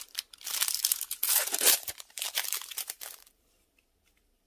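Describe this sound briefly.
Hands stretching, pulling and squeezing pink slime mixed with glitter, sequins and small beads, with dense sticky crackling and many small clicks.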